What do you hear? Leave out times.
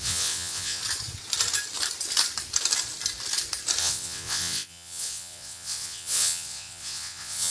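Coconut-tree climbing machine clicking and clanking on the palm trunk as it is worked up the tree.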